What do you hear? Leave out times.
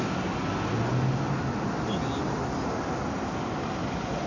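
Steady road traffic noise from cars and trucks passing on a busy city street.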